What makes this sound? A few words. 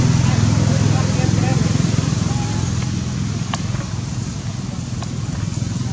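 traffic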